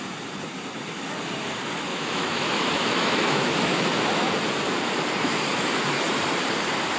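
Ocean surf breaking and washing up a sandy shore, a steady rushing that swells over the first couple of seconds and then holds.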